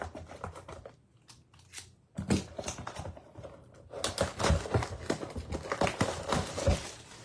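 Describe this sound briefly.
Plastic wrapping crinkling and tearing in several bursts as a sealed box of trading cards is opened.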